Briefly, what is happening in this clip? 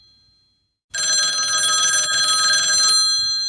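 Old-style telephone bell ringing.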